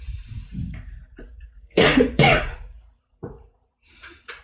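A man coughing twice in quick succession, about two seconds in.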